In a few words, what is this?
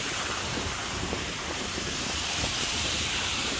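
car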